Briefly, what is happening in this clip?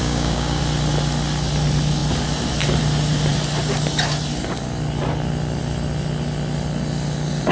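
Steady low machine hum that holds one pitch throughout, with a few faint clicks over it.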